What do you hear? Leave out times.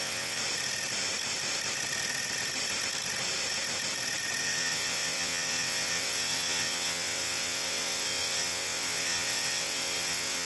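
Opened Seagate Medalist 8630 (ST38630A) hard drive running with its lid off: the spinning platters give a steady whine while the head actuator arm seeks rapidly back and forth in a fast, continuous chatter of clicks, driven by several large files being written to it at once.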